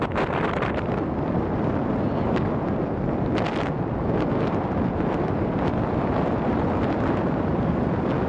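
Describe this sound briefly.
Strong wind buffeting the microphone outdoors.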